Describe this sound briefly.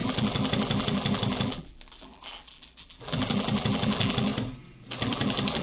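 Juki DNU-1541 industrial walking-foot sewing machine stitching in quick, even strokes.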